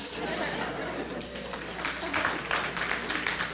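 A sung closing word ends in a brief, loud hissing 's', then faint voices murmur with small scattered sounds in a hall.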